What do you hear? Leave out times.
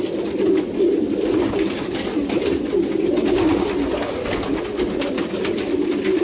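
Many domestic racing pigeons cooing at once in a small loft, a continuous overlapping chorus of low warbling coos. It is the courtship cooing of a flock during free pairing.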